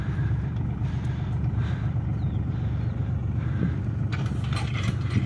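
Hattat tractor's diesel engine running steadily at low revs while its bale loader lifts a hay bale. Near the end there is a short spell of rustling and clattering.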